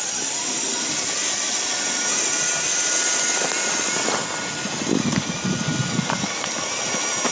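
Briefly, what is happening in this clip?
Electric drive of a radio-controlled Tatra 148 dump truck model running, a steady motor-and-gearbox whine over a high hiss.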